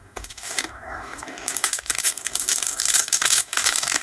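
Foil Commander Legends booster-pack wrapper crinkling as it is handled and torn open, starting about one and a half seconds in.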